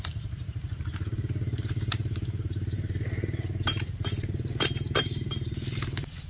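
Machete blade striking and splitting a green stick, a few sharp cracks over a steady low hum of a small engine running. The hum cuts off shortly before the end.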